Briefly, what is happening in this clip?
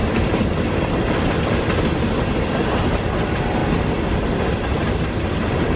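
Freight train of boxcars and tank cars rolling past, a steady rumble of steel wheels on the rails that keeps up without a break.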